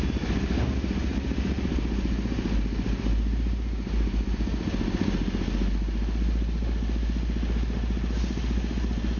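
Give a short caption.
Heavy diesel engines of concrete mixer trucks and site machinery running steadily, with a few knocks and clanks.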